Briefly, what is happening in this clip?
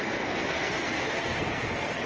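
Choppy sea waves washing against a rocky shore, with wind buffeting the microphone.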